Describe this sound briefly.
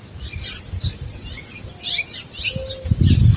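Socket ratchet clicking in short runs, with scattered clinks and knocks of metal tools as bolts are worked loose.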